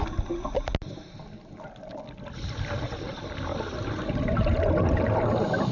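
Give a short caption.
Scuba diver breathing through a regulator underwater, exhaled air bubbling and gurgling out in repeated bursts.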